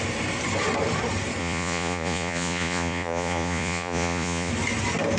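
A steel ladle stirring payasam in a stainless steel pot, giving faint scraping and a few soft knocks against the pot over a steady hiss.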